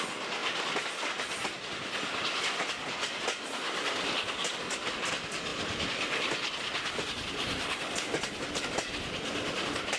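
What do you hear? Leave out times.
Passenger train running steadily, its wheels clicking over the rail joints.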